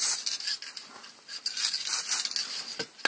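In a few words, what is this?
spray can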